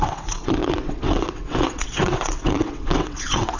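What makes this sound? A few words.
ice chewing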